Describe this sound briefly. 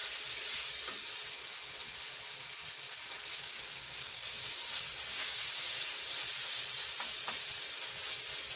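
Pork cubes sizzling in tomato paste and tomato sauce in a nonstick wok, stirred with a wooden spatula, as the sauce cooks down before water is added.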